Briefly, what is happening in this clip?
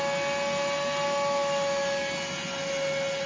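CNC router spindle running and cutting into plywood.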